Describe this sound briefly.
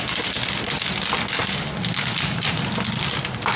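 Plastic sheets crinkling and rustling as a rolling pin rolls dough flat between them and a hand smooths the plastic.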